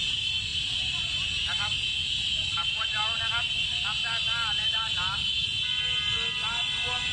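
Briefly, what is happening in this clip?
Street protest convoy of many motorcycles: a low rumble of motorcycle engines under a continuous shrill, high-pitched din and shouting voices.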